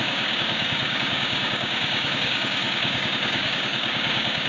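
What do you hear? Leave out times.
Motor-driven high-pressure washer pump running steadily with a fast, even pulse, over the hiss of water spraying from its hose.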